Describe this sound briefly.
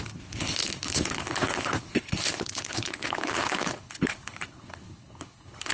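Plastic disc cases being handled.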